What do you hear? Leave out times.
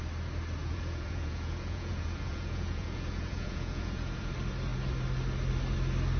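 Ferrovia Circumetnea Newag Vulcano diesel railcar pulling slowly past close by, its diesel engine running with a steady low hum.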